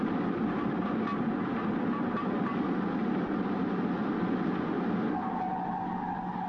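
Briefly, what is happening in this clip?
Oil drilling rig machinery running on the derrick floor.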